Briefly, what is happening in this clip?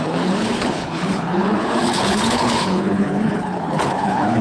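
Several drift cars sliding in tandem. Their engines rev up and down again and again while the tyres squeal and skid.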